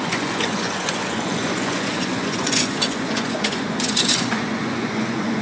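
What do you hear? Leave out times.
Steady rushing noise of riding a bicycle along a city street with a hand-held phone recording, wind and traffic blended.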